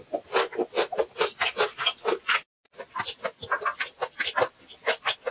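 Close-miked chewing of a mouthful of anchovy egg fried rice with the mouth closed: a quick run of wet mouth clicks, about four or five a second, broken by a short gap just under three seconds in.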